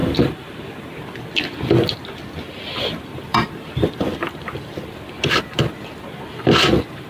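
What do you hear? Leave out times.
Fingers mixing rice and potato fry on a steel plate: soft squishing of the food and irregular light clicks and taps of the hand against the metal.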